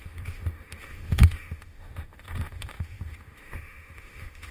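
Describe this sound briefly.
Skis sliding and turning through snow, a continuous rough scraping hiss with many knocks and thumps from turns and bumps.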